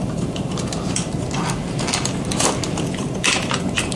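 Light, scattered clicks and taps of a plastic servo and its lead being handled and seated into the mount of a plastic RC truck chassis.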